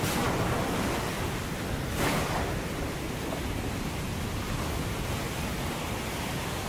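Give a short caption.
A storm soundscape.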